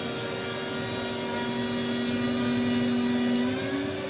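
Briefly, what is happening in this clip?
CNC router spindle and shop vacuum running while a flat bit surfaces the table top: a steady whine under cutting noise.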